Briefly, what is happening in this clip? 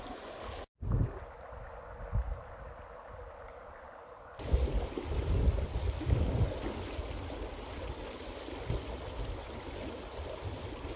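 Shallow mountain stream rushing over stones, a steady noise of running water.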